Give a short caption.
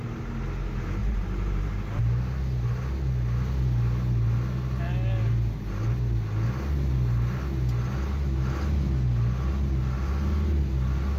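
Low, steady rumble of a car driving slowly through a flooded street, heard from inside the cabin.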